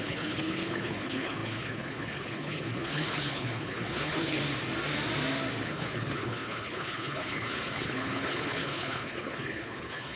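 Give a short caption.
Steady background of road traffic.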